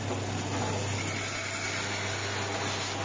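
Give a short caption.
Band saw running steadily with a low motor hum while its blade cuts through a wooden board fed by hand.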